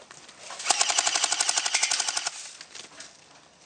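Airsoft rifle firing one rapid full-auto burst of about a second and a half, starting about a second in.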